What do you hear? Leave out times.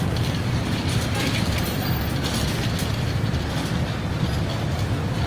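Wheels of a metal shopping cart rolling over concrete pavement: a steady low rumble with a loose, irregular rattle from the wire basket.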